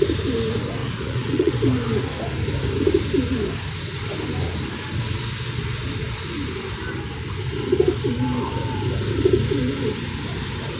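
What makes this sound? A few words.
pigeon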